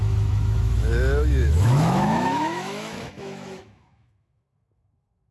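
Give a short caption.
Supercharged Chevrolet C10 short-bed pickup's engine running at a loud, lumpy idle with occasional blips.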